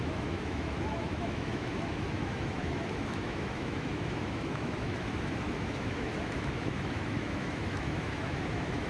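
Floodwater from an overflowing stream rushing through the streets, with rain falling: a steady, even rushing noise.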